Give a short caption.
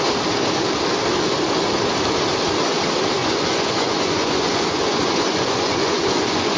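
Paddy combine harvester running steadily, its engine and threshing machinery making a loud, even mechanical din.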